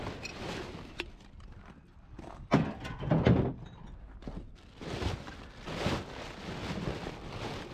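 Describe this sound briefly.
Gloved hands rummaging through plastic garbage bags in a wheelie bin: bin liners rustling and crackling as rubbish is shifted, with occasional knocks of items such as bottles and cans being moved.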